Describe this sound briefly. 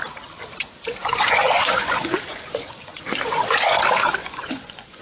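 Canoe paddle strokes in flat calm water.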